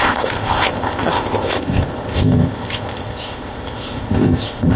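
Thick sour cream dropping wetly from a container into a frying pan of tomato-and-vegetable sauce, with a quick run of light clicks and taps at first. It is then stirred in with a spatula: a few soft, squelching strokes.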